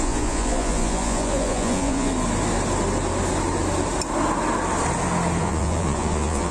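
Wind buffeting the phone's microphone: a steady, loud low rumble with a hiss over it.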